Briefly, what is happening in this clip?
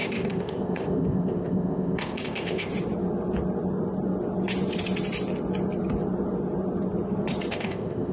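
A knife slicing thin pieces off a red apple held in the hand: about five cuts, each a short run of crisp crunching clicks. A steady low hum runs underneath.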